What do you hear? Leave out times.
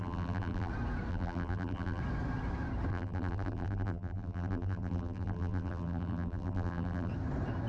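MINI John Cooper Works Buggy rally-raid car, heard from inside its cockpit while driven hard over a desert track: its six-cylinder twin-turbo diesel engine and drivetrain run loud and continuous, the pitch rising and falling as the driver revs and shifts, over heavy road and wind noise.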